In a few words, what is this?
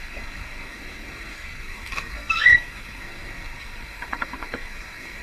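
dog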